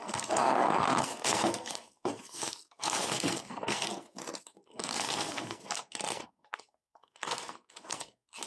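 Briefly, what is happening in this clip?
Thin plastic carrier bag and potato-chip packets crinkling and rustling as they are handled, in irregular bursts with brief silent gaps.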